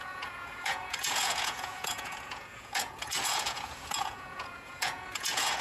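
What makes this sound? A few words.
clay trap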